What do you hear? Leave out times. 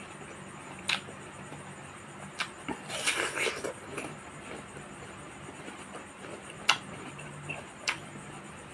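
Close-up eating sounds of a ripe mango being peeled by hand and eaten.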